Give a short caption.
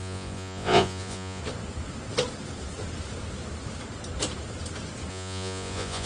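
A handful of sharp, irregularly spaced knocks or taps over a steady background hiss and hum.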